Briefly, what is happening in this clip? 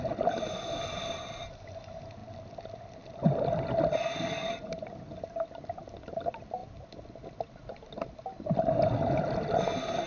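Scuba diver breathing underwater through a regulator.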